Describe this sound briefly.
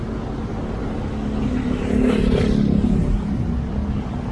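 Road traffic: a steady low engine hum.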